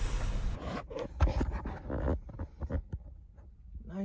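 Sleeping bag and bedding rustling and scraping as they are handled, with a few sharp clicks, the loudest about one and a half seconds in. A steady hiss in the first moment cuts off abruptly.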